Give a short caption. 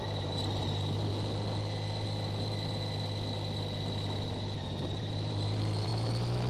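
1987 BMW K75's three-cylinder engine under way, heard from the rider's helmet. It pulls up steadily in pitch.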